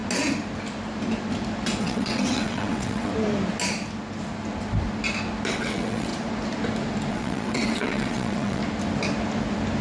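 Chopsticks and metal spoons clinking and scraping against ceramic bowls and plates as people eat, in scattered separate clicks over a steady low hum.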